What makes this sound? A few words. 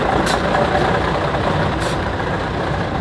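bus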